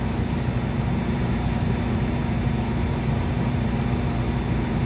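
Steady low droning hum that does not change, with one faint click about two seconds in.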